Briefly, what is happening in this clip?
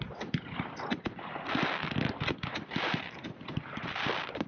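Aerial fireworks display: a near-continuous, rapid string of bangs from shells launching and bursting.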